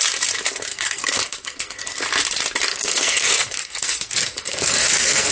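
Thin clear plastic packaging crinkling and rustling as it is handled and slid off a rolled diamond-painting canvas, with one low thump near the end as the roll is set down.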